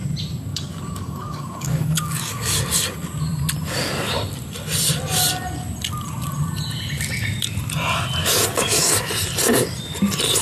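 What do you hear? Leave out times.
Wild birds singing, with repeated quick runs of short, high chirps.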